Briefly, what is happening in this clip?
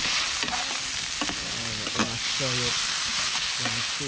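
Chopped sweet peppers, onion, scallion and saltfish sizzling in hot oil in an aluminium frying pan, stirred with metal tongs that click and scrape against the pan.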